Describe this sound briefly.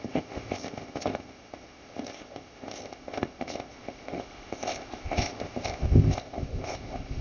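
Socket ratchet clicking in short irregular runs as 10 mm screws are snugged down into plastic windshield-trim clips.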